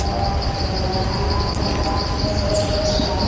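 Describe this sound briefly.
Insects buzzing in a steady, high-pitched chorus, with fainter steady lower tones beneath.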